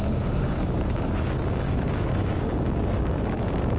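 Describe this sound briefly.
Honda NC750XD's 745 cc parallel-twin engine idling.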